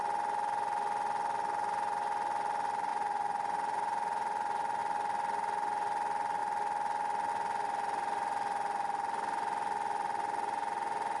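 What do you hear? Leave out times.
Belt-driven Harbor Freight air compressor pump, freshly mounted on a quarter-inch steel plate, running steadily under power with a constant whine.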